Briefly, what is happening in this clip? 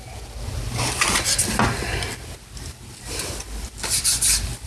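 Sheets of leaf-printed paper rustling and sliding as pages are turned and moved by hand, in a few short bursts.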